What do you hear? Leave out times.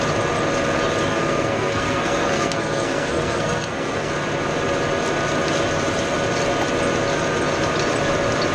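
New Holland T4.100 tractor's diesel engine running steadily under heavy load while pulling a five-shank chisel plow through the ground, with a continuous rattling clatter from the machinery.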